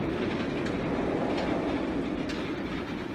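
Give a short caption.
Roller coaster train rolling along its track: a steady low rumble with a few faint clicks.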